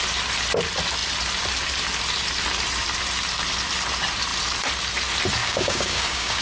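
Olive oil and vegetables sizzling steadily in a frying pan over low heat, with a few sharp clicks from utensils on the pan as tofu noodles are seasoned and tossed, the loudest about half a second in.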